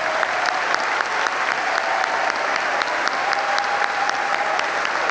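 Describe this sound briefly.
A large audience giving a sustained standing ovation: dense applause.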